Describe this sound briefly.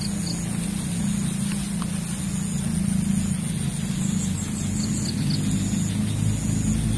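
Steady rain falling on a pond's surface, with a constant low rumble underneath.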